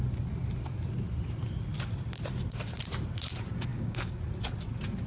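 Thick slime squeezed and folded in the hand, giving crackling pops and clicks as trapped air bursts. The pops come thickest and loudest a little past the middle, over a steady low background rumble.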